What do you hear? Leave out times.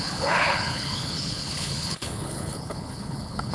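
Forest ambience: a steady high insect drone over a low hum.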